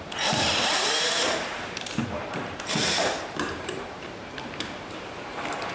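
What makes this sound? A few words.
drill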